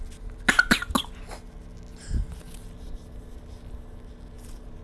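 A person coughing, a short burst of a few coughs about a second in, with a fainter sound a little later, over a faint steady hum.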